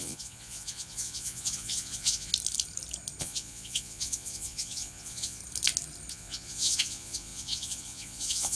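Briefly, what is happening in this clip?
Water running from an outdoor tap and splashing as a man washes his hands and face under it for ablution, with many small splashes and drips.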